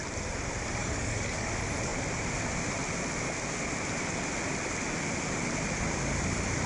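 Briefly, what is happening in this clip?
Rainwater runoff rushing steadily down a small concrete channel and pouring into a roadside culvert pipe.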